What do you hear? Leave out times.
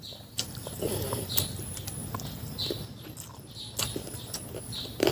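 Close-miked chewing of a mouthful of fried rice and chicken, with many sharp, irregular wet mouth clicks and smacks.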